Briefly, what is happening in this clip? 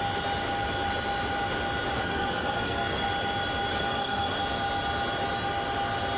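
CH-47 Chinook's twin turboshaft engines and rotor drive running, heard from inside the cabin as a steady loud whine with several high tones over a noisy rush.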